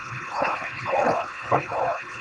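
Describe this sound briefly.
A puppy whimpering a few short, soft times, over faint rustling of a backpack being handled and packed.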